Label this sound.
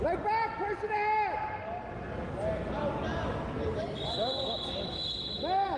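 crowd shouting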